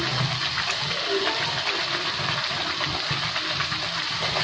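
Thick tomato and yogurt masala sizzling in a kadai as cashew paste is poured into it: a steady, low crackling sizzle.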